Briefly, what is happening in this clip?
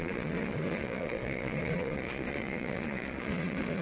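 Passenger train coaches running along the track: steel wheels rolling on the rails with a steady rumble and irregular clicks over the rail joints, heard from aboard the train.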